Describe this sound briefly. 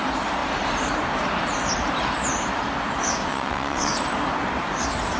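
Small birds chirping: several short, high calls falling in pitch, over a steady rushing background noise.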